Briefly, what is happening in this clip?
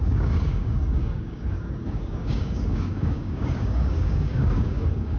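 R46 subway car pulling out of a station and picking up speed into the tunnel, heard from inside the car.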